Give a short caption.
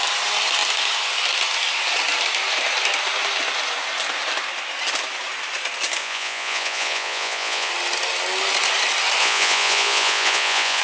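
HO-gauge model trains running on sectional track: wheels clicking and rattling over the rail joints with a faint motor whine, swelling and fading as the trains pass close by and move away.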